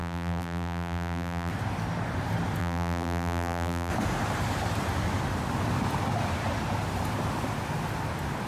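City street traffic on wet pavement: tyre hiss from a passing vehicle that swells to a peak around the middle and fades, over a steady low rumble of traffic.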